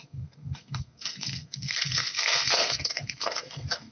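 A trading-card pack's wrapper crinkling as it is torn open and handled: a few light clicks, then about three seconds of dense crinkling, loudest in the middle.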